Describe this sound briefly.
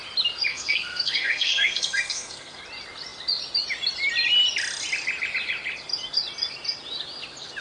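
Songbirds singing: phrase after phrase of chirps, rapid trills and thin whistles, with short pauses between.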